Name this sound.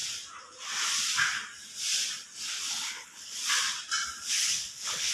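broom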